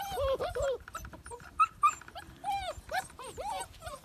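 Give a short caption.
Six-week-old livestock guardian dog puppies whining and yipping.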